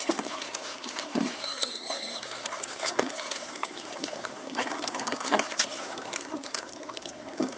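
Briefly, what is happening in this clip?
Daiwa Seaborg electric fishing reel whining as it winds in line with a hooked fish.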